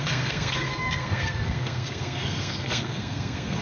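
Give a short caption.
Steady low hum of a motor vehicle engine running nearby, with a few light knocks and clicks scattered over it.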